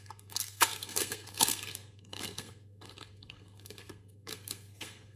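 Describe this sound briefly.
Soft, sticky slime being squeezed and stretched by hand, giving two spells of wet crackling and popping clicks with quieter scattered clicks between. A steady low hum runs underneath.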